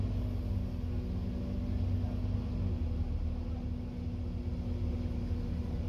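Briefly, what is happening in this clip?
Scania N230UD OmniCity double-decker bus under way, heard from inside on the upper deck: a steady low engine drone with a constant whine above it, the bus holding a long gear at cruising speed. A very tired, worn bus.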